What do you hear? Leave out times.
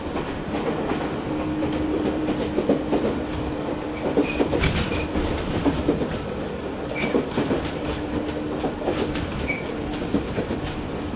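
Jomo Electric Railway 700 series electric train (ex-Keio 3000 series) running between stations: a steady hum with scattered clicks of the wheels over the track and a few short high squeals.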